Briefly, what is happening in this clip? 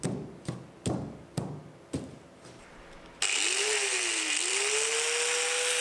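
Sharp chopping and striking blows on the plastic connectors of a car engine wiring harness.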